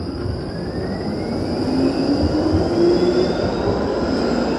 Sound effects > Vehicles
Tram arrival and departure sequences including door chimes and wheel squeal. Wet city acoustics with light rain and passing cars. Recorded at Sammonaukio (19:00-20:00) using iPhone 15 Pro onboard mics. No post-processing applied.
Tram, urban